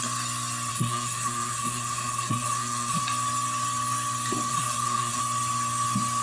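Soft, scattered taps and knocks of a plastic pry tool and fingers against an iPad 2's glass digitizer and aluminium case as the glass is slowly lifted away, about six in all, the loudest about a second in. A steady electrical hum runs underneath.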